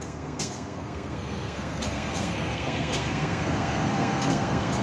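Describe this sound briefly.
CC201 diesel-electric locomotive running and moving slowly past at close range, its engine noise growing steadily louder as it comes alongside and staying loud while it passes.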